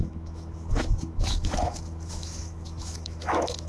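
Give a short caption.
Steel hand trowel scraping and tapping a bed of semi-dry 1:6 cement-sand mortar: scattered gritty scrapes and sharp ticks.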